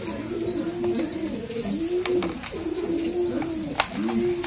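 Pigeons cooing repeatedly, several overlapping low coos, with a few light clicks of plastic being handled; the sharpest click comes about four seconds in.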